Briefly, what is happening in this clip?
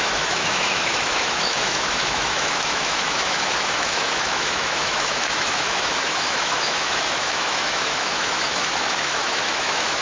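Steady rain: an even hiss of falling drops, with a few slightly louder single drops now and then.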